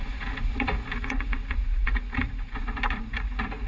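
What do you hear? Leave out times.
Rushing water along the hull of a racing sailboat sailing fast in strong wind, with wind rumbling on the microphone.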